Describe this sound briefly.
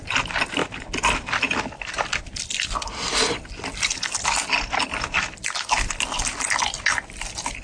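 Close-miked eating of ramyeon noodles with rice cakes and dumplings: steady wet chewing with many small mouth clicks and smacks.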